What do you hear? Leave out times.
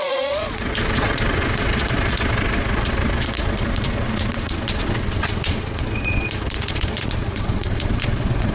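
A dog whining: a short rising-and-falling cry.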